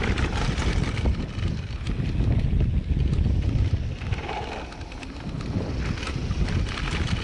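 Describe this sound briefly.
Wind buffeting an action camera's microphone as a downhill mountain bike rolls fast over a dirt trail, with tyre noise on the dirt and occasional knocks and rattles from the bike over bumps.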